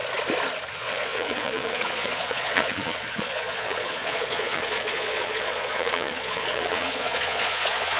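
Water pouring steadily from a pipe outlet onto rocks in a shallow stream, splashing as a bunch of fresh coriander is swished and rinsed in the flow.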